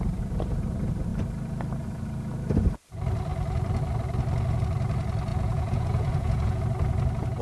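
Boat motor idling with a steady low rumble, broken by a brief dropout about two and a half seconds in.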